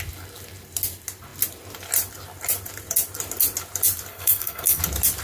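Wire whisk beating a thick flour-and-milk batter in a glass bowl, its wires clicking against the glass about two to three times a second. A low thump comes right at the start.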